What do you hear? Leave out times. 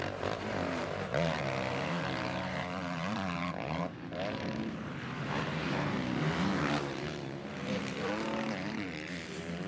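Four-stroke Kawasaki motocross bike engines revving hard on a dirt track, the engine pitch rising and falling again and again as the riders accelerate, back off and jump.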